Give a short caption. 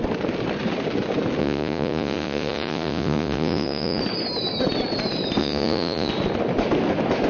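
Fireworks going off in a dense, continuous crackle of pops and bangs.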